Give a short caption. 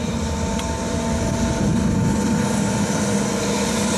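JR Freight EH500 electric locomotive hauling container wagons, approaching and growing steadily louder. Its running noise is a steady hum.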